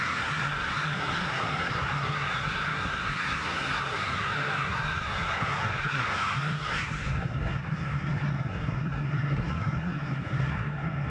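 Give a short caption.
Wind rushing over a helmet-mounted camera's microphone in skydiving freefall, a loud, steady rush of air that starts as the jumpers leave the airplane door.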